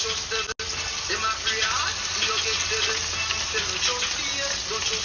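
Flour-coated chicken wings shallow-frying in hot oil in a pan: a steady sizzle with fine crackling. The sound drops out for a split second just under a second in.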